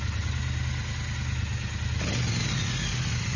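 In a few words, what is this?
motorcycle engine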